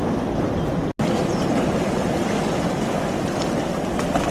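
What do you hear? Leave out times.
Steady outdoor rush of sea surf against the concrete tetrapods of a harbour breakwater, mixed with wind on the microphone.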